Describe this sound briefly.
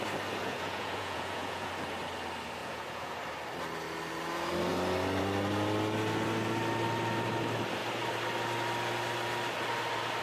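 Motor vehicle engine running under a steady rush of road and wind noise.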